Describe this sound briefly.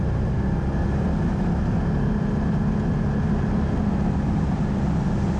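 Can-Am Outlander ATV engine running steadily while riding.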